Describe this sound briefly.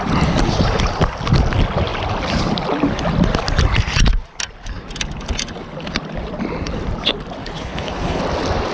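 Wind buffeting the camera microphone over the rush of river water flowing past.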